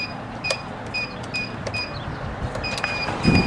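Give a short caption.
Security-gate keypad beeping as a code is punched in.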